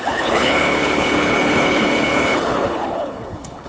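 Battery-electric snow thrower's motor and auger switched on with the bail bar. It spins up with a quick rising whine, runs steadily for about two seconds, then winds down with a falling pitch once the bar is released.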